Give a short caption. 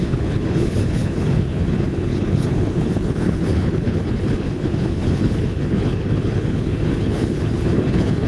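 Wind rushing over the microphone of a touring motorcycle riding at road speed, a steady low rush with the bike's engine and road noise underneath.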